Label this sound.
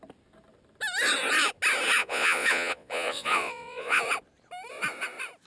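game call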